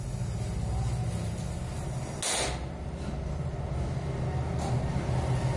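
Low, steady rumble of road traffic that swells toward the end, with one short, loud hiss about two seconds in.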